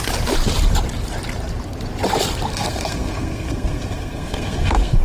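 A hooked smallmouth bass splashing at the surface beside a boat, over a steady rush of wind and water. The sharper splashes come near the start and again about four and a half seconds in.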